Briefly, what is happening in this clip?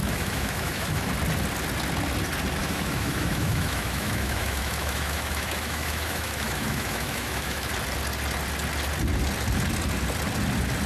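Thunderstorm at night: steady rain with thunder rumbling low underneath.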